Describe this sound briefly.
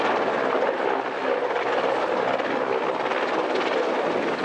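AgustaWestland EH101 Merlin military helicopter flying a low display pass.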